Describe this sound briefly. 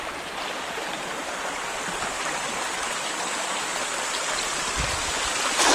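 Creek water running steadily.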